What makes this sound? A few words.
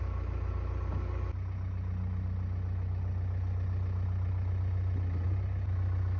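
backhoe loader engine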